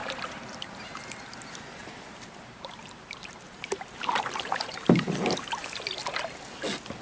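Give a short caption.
Plastic fishing kayak on calm water: faint water lapping.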